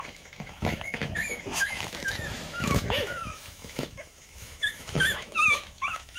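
Two-and-a-half-week-old Havanese puppies squeaking and whimpering in many short, high, wavering cries. A few soft bumps are heard as they jostle.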